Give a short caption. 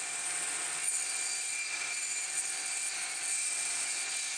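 Bandsaw running and cutting a thick ash slab along a curve: a steady machine whine over the hiss of the blade in the wood.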